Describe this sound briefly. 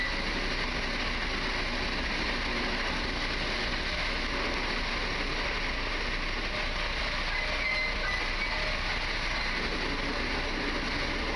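Steady running noise inside an electric train carriage on the move: wheels on the rails and running gear.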